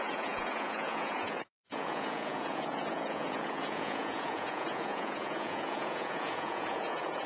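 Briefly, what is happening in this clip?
Helicopter hovering overhead: a loud, steady rotor and engine noise.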